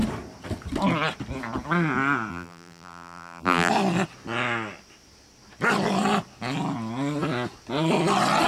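Dogs growling in a rough play-fight between a Scottish terrier and a Bouvier des Flandres: a string of wavering growls, some raspier, with short pauses between them.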